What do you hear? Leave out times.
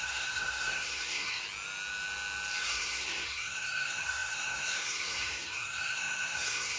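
Handheld rotary tool with a small cutting disc cutting into a coconut shell.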